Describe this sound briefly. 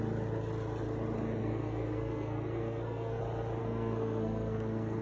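Lawn mower engine running steadily at a constant pitch while mowing.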